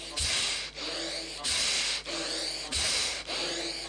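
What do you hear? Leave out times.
A person's forceful, rhythmic pranayama breathing close to the microphone.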